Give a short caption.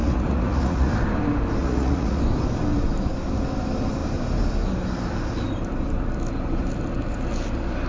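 A bus running at road speed, heard from inside the cabin: a steady low engine drone with tyre and road rumble.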